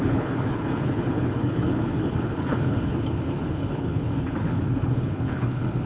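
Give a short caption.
Steady road and engine rumble heard inside a moving car's cabin.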